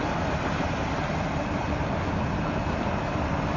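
Heavy truck diesel engine running steadily under hard load while towing a stuck semi-truck out of deep snow.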